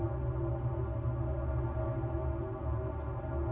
Maribor, Slovenia - one square meter: handrail support poles, first pair
a series of poles along the riverside that once supported handrails for the now-overgrown staircase down to the waters edge. the handrails are gone, leaving the poles open to resonate with the surrounding noise. all recordings on this spot were made within a few square meters' radius.
27 August 2012